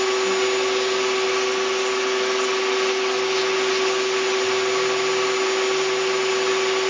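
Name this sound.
shop vac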